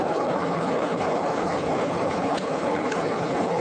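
Furnace blower driven by a GE/Regal-Beloit ECM variable-speed motor, running steadily at its heat-two speed with a loud, even rush of air.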